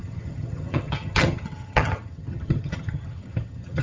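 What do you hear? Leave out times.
A knife and fork set down on a hard kitchen countertop beside a ceramic tart dish: a few sharp clinks and knocks.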